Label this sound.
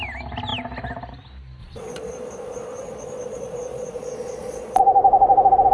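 owl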